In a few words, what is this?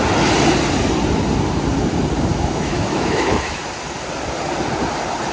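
ocean surf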